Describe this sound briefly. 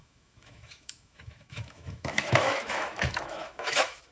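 Handling noise of a USB cable and a plastic keyboard being fitted together to plug in.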